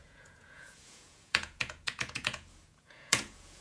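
A quick cluster of light clicks and taps about a second in, then a single click near the end, against a quiet room.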